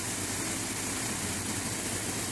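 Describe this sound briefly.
Electric-motor-driven wheat cleaning machine running steadily: a continuous machine hum.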